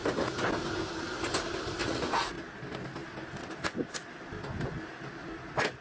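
Sheet metal being cut by hand: a lever-arm bench shear cutting stainless steel sheet, then hand snips clipping small pieces, giving a string of sharp metallic clicks and snaps, two of them loud and briefly ringing, over a steady workshop hum.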